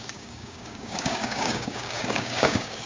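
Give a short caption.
Plastic packaging bag crinkling and rustling while a new brake caliper is unwrapped and handled in a cardboard box, with scattered crackles and light knocks.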